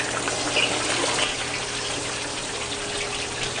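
Whole red snapper deep-frying in a large pot of hot oil: a steady bubbling sizzle with fine crackles, starting as the fish goes in. The oil foams up around the fish without spitting, the sign that it is hot enough for frying.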